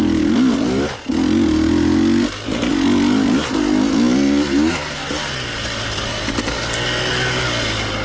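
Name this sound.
motorcycle engine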